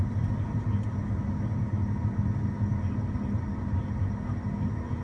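Jet aircraft heard from inside the cockpit while taxiing on the runway: a steady low rumble of engines and rolling wheels with faint constant whine tones above it.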